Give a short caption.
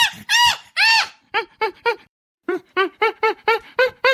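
Chimpanzee calling.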